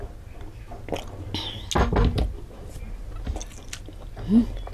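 Close-miked eating and drinking mouth sounds: small wet clicks and smacks of swallowing and finger-licking. About two seconds in, a loud short knock as a heavy glass mug is set down on a wooden cutting board, and a brief hum near the end.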